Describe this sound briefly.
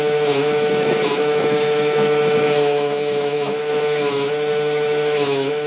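An electric motor spins a wire wheel with a steady hum. Its pitch sags each time a small part held in pliers is pressed against the bristles, with scratchy bursts of wire brushing.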